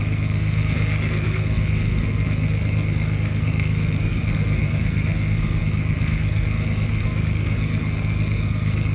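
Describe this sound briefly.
Truck engine idling steadily, a low even hum that runs the knuckle-boom crane's hydraulics while the crane holds the pickup bed.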